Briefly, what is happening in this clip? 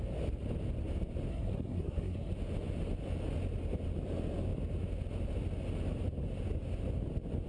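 Off-road vehicle engine running steadily under way along a dirt trail, mixed with wind noise on the microphone.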